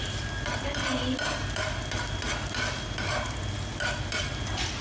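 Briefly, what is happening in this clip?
A wok of cabbage, carrots and meat in broth cooking on the stove.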